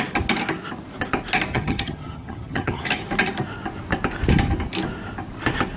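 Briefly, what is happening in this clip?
Trolley jack being pumped under load as it lifts the front of a car, its mechanism giving repeated metallic clicks and clacks.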